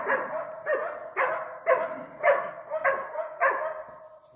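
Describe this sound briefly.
Hunting dog baying at a wild boar.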